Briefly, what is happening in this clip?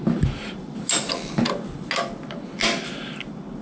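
Scattered sharp metal clicks, about seven in all, of a hex key and wrench working a roller rocker arm's adjuster nut on a small-block Chevy 350 while valve lash is reset. The lash on this valve was a little tight and is being backed off.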